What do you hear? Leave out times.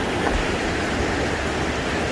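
River water rushing over whitewater rapids: a steady, even rush.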